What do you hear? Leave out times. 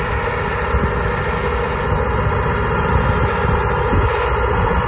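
Big articulated John Deere 8850 tractor's V8 diesel running steadily under load as it pulls a subsoiler through the field, slowly getting louder.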